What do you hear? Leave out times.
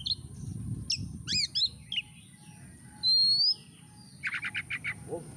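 Oriental magpie-robin singing.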